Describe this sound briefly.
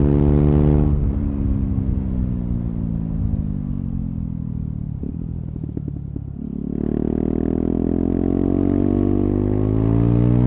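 KTM Duke 390's single-cylinder engine through an Akrapovic slip-on exhaust, ridden hard. Revs climb in several full-throttle pulls.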